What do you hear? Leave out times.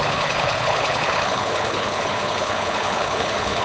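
A home-built peanut oil press runs steadily, its electric motor and belt drive making an even mechanical chatter.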